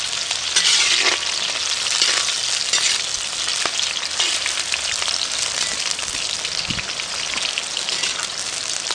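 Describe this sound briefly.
Onions and green chillies sizzling in hot oil in a black iron kadai, stirred with a metal perforated skimmer that clicks and scrapes against the pan.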